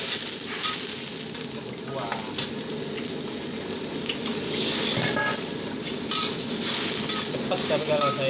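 Metal spatula stirring and scraping in a wok while sliced meatballs sizzle in a little broth over high heat. The hiss is steady, with scattered clinks of the spatula against the wok and a sharper clank about five and a half seconds in.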